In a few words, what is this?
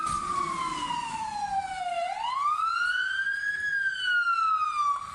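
siren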